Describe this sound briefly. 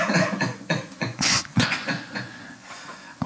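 People laughing hard after a joke, in irregular breathy, gasping bursts.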